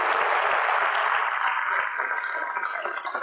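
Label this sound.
applause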